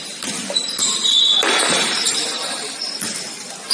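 Ball bouncing and shoes squeaking on an indoor court during play: several sharp knocks, the loudest about one and a half seconds in, with short high squeaks.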